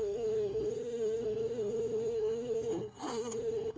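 A steady pure tone, one held note with no other pitch above it, breaking off for an instant twice, a little after three seconds in and again near the end.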